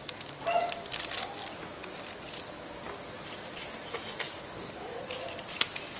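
Dogs barking faintly, a few short calls about half a second in and again near the end, over scattered clicks and rustles of plastic packaging being handled.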